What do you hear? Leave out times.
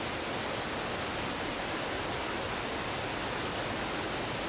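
Waterfall: water pouring and splashing in a steady, unbroken rush.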